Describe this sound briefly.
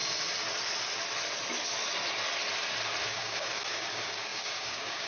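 Water poured into a metal pot of rice fried in hot oil.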